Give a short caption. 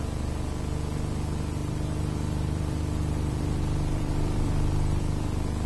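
Steady hiss and hum of an old recording's sound track, with no distinct event standing out.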